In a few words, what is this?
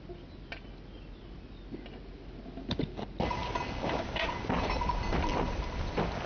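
fence installation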